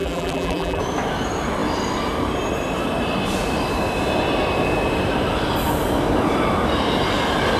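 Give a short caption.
New York City subway F train approaching and entering the station, its rumble growing steadily louder, with high-pitched squealing from the steel wheels on the curved track.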